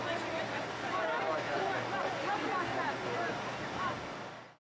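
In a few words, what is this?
voices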